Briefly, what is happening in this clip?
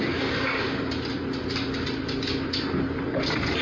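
A cat jumping up at a door.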